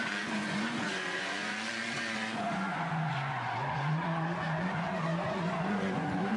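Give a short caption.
Drift car's engine revving up and down.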